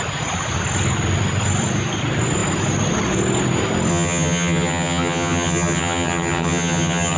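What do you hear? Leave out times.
Outdoor ambience.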